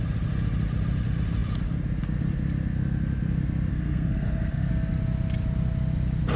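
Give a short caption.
Honda CB-1 inline-four motorcycle engine running under way, with wind rushing over the microphone.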